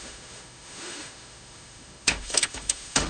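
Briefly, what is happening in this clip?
Scattered sharp clicks and light knocks from plastic trim and tools being handled at a truck's opened steering column.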